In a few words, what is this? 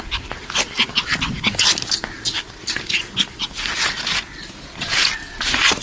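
puppy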